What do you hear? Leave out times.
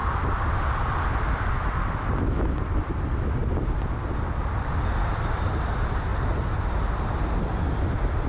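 A car driving through city streets: a steady rumble of road and traffic noise, with wind rumbling on the microphone.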